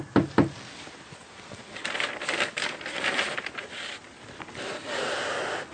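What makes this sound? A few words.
paper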